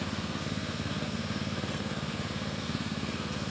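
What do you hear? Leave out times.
Ride-on lawn mower engine running steadily.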